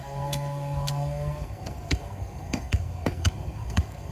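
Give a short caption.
Steady hum of a distant motor engine with a slight waver in pitch, broken by sharp irregular clicks and snaps.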